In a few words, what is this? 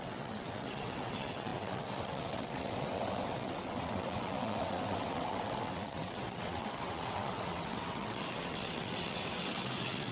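insects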